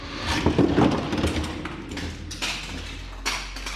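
Die-cast toy cars rolling down a four-lane plastic race track: a continuous rattling roll with sharp clacks, then several knocks as they run off the table and land on the floor.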